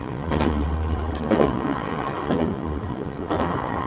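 Diesel local train running at speed, heard from inside the carriage: steady rumble of wheels on rail with a sharp clack from the wheels crossing rail joints about once a second.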